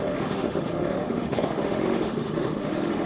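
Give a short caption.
Yamaha RX-series two-stroke single-cylinder motorcycle engine running at low speed, its pitch rising and falling as the throttle is worked through deep mud.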